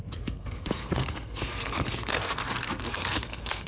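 Foot-pad packaging crinkling and crackling as it is handled and pulled at by hand in an attempt to tear it open, with many irregular sharp clicks.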